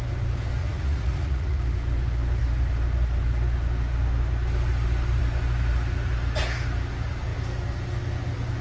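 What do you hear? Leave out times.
Inside a Yongin EverLine light-rail car (Bombardier ART 200) running along the track: a steady, heavy low rumble of the running gear.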